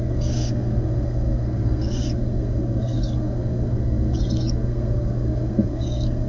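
Barn owl calls in the nest box: six short, high, wavering calls, about one every second and a half, over a steady low hum.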